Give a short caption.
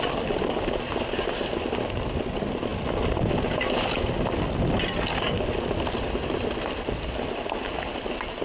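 Mountain bike rolling downhill on a dirt and gravel trail: a steady rumble of tyres on the ground with frequent rattles and knocks from the bike over bumps.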